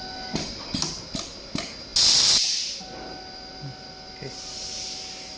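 Pneumatic automatic fiber stripping machine cycling: four quick clicks as its clamps and cylinders move, then a short, loud hiss of compressed air that fades within about half a second. A steady faint hum from the machine stops while it cycles and returns afterwards.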